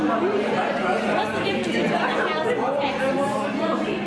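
Several people talking at once over each other: indistinct, overlapping table chatter in a large, reverberant room.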